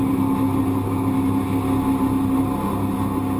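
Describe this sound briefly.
A jet boat's 351 V8 inboard and jet pump running steadily at cruising speed, a constant engine drone with no change in pitch.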